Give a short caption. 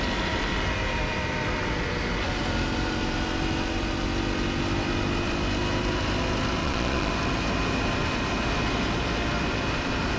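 Honda CRF250L's single-cylinder engine running as the motorcycle is ridden, its pitch rising and falling with the throttle.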